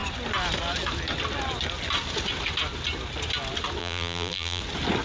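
Irregular crackling and clicking of a horse-drawn plough team working across dry stubble: hooves and the plough going through straw stubble and soil, with harness gear clinking.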